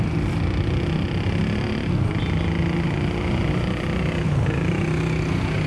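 Steady rumble of road traffic, with vehicle engines running.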